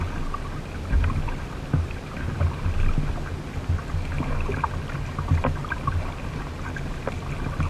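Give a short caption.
Kayak paddling: double-bladed paddle strokes dipping and dripping into the water, water lapping at the hull, with scattered small knocks and splashes over a steady low rumble.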